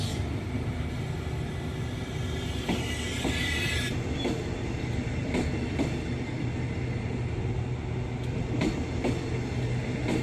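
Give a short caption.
Passenger coaches of a departing train rolling past, wheels clicking over rail joints and points, with four short bursts of high-pitched wheel squeal over a steady low hum.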